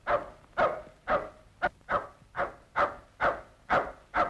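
A dog barking steadily and insistently, about two short barks a second, with no pause.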